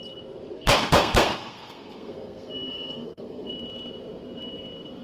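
Three gunshots in quick succession, about a quarter second apart, about a second in. A high steady beep sounds on and off around them.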